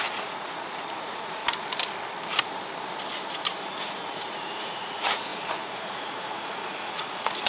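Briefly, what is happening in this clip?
A hand hoe chopping and scraping into stony soil.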